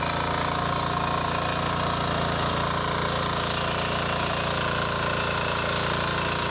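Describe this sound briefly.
Shrachi power weeder's single-cylinder engine running steadily under load while its rotary tines churn through the soil.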